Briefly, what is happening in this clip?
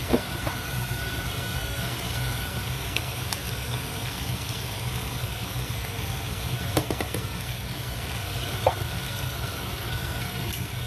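Sliced onions and peppers frying gently in oil in a nonstick pan: a steady sizzle over a steady low hum.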